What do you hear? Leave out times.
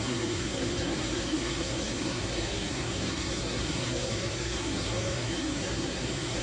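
RIDGID 500 power pipe-threading machine.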